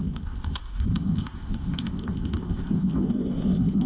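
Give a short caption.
Muffled underwater water noise while snorkeling: a steady low sloshing and gurgling, with many faint, scattered sharp clicks.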